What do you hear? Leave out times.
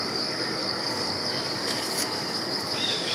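Steady high-pitched insect chorus in forest ambience.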